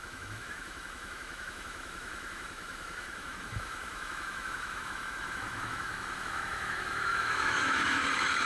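Quad bike engine running steadily, growing louder from about six and a half seconds in and easing off near the end, with a single knock about three and a half seconds in.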